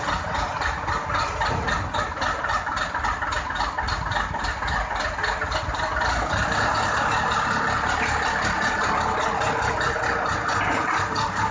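Forklift engine running steadily at low revs, with an even, rapid clatter.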